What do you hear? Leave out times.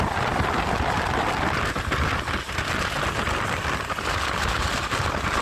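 Wind rushing past and buffeting the microphone held out of the open window of a moving train, over the train's running noise.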